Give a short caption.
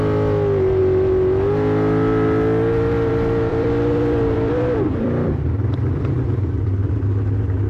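Jet sprint boat engine running hard at a steady high pitch, with small rises and dips as the throttle is worked.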